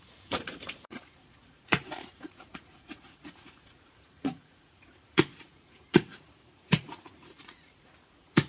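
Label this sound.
wood knocking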